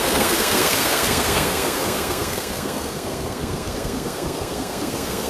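Steady rushing wind noise buffeting the microphone outdoors, with a gusty low rumble; no bird calls stand out.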